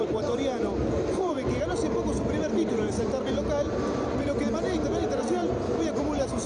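A man talking in Spanish close to the microphone, with a babble of other voices behind him.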